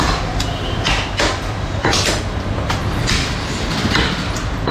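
Butchers' cleavers chopping beef on wooden tree-stump blocks: an irregular run of sharp chops, about two a second, each a knock on the wood, over a steady low hum.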